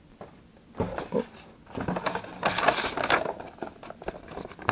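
Paper poster and cardboard card-game packaging being handled and shuffled: a run of rustling and crinkling with small taps, starting about a second in and loudest around three seconds in.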